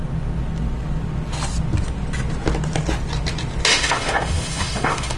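Hardcover picture book being handled and its pages turned: paper rustles and light taps, with one sharp click about four seconds in, over a low steady hum.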